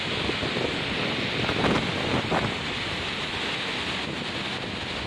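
Storm wind buffeting the microphone over the rush of heavy seas breaking aboard and washing across a ship's deck, with louder surges of water about one and a half to two and a half seconds in.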